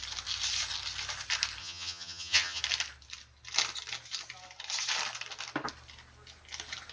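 Foil wrapper of a football trading-card pack being torn open and scrunched in the hands, a dense crinkling and crackling full of quick sharp snaps that dies down after about six seconds.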